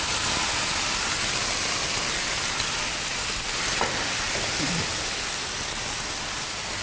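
Wet coconut and poppy-seed paste sizzling steadily in hot mustard oil in a wok, freshly added, while it is stirred with a spatula. The sizzle eases a little toward the end.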